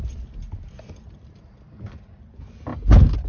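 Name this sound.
keys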